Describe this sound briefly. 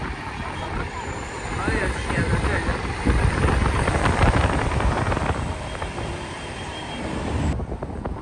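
Road and traffic noise from a moving car in city traffic: a steady rumble of tyres and engines, rising and falling as other vehicles pass.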